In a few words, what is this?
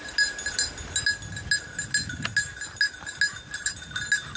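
dog bell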